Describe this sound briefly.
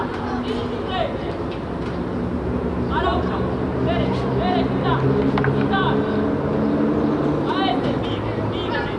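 Voices calling out across an open football pitch, with a low steady background rumble.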